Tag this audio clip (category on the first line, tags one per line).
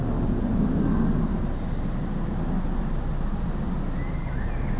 Soundscapes > Nature
data-to-sound
natural-soundscape
phenological-recording
soundscape